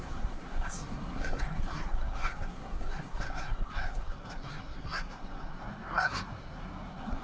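Canada geese honking: a run of short, repeated honks from several birds, over a steady low rumble.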